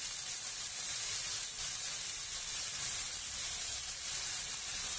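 Large peeled shrimp sizzling in olive oil in a hot nonstick grill pan, a steady high hiss. They are frying undisturbed to brown, not stewing in their own water.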